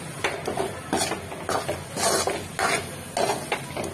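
Metal ladle scraping and stirring thick masala paste around a metal kadhai as it is sautéed, with repeated scraping strokes and a few sharp clinks of ladle on pan, the loudest near the end.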